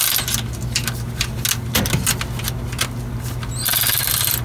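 Hand ratchet wrench clicking in short quick runs as bolts are turned, with scattered clicks of tools on metal, over a steady low hum.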